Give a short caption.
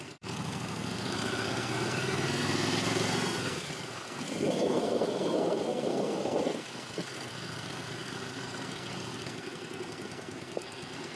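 Motorcycle engine pulling away from a stop.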